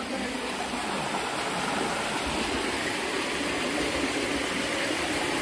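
Stream water running and splashing over rocks, a steady rushing that grows gradually louder.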